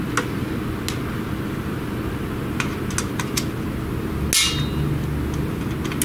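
Small clicks of a screwdriver tip working at the coil spring and plastic parts of an inkjet printer's printhead carriage, with one sharp, loud snap about four seconds in.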